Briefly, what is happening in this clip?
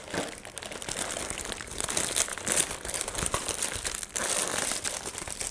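Clear plastic tote bag being opened and handled.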